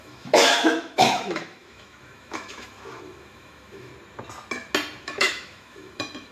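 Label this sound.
cough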